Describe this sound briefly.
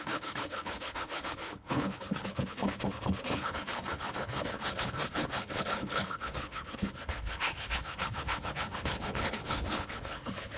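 Sandpaper rubbed by hand back and forth along a bare wooden Mosin Nagant rifle stock, stripped of its old varnish, in quick continuous strokes.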